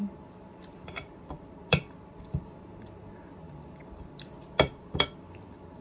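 Metal fork clinking and scraping against a plate of noodles, a few sharp clinks with the loudest about two seconds in and a close pair near five seconds.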